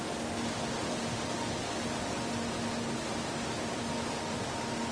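Waterfall pouring into a creek's plunge pool: a steady rushing of churning whitewater.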